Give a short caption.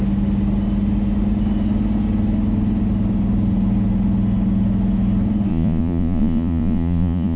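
Diesel engine of a Peterbilt 389 semi truck running steadily as the truck drives along, a constant low drone heard from inside the cab.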